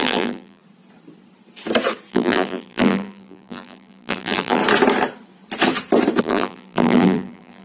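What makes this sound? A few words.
plastic cap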